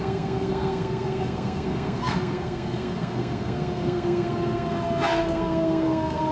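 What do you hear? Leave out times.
Ride noise inside a carriage of a Sydney Trains Waratah A-set double-deck electric train on the move: a steady rumble of wheels on rail, with the electric traction motor whine falling slowly in pitch as the train slows. A few sharp knocks come through it.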